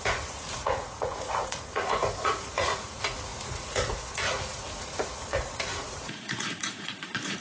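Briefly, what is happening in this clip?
Sliced green chillies, ginger and garlic sizzling and crackling in hot oil while a wooden spatula stirs them through.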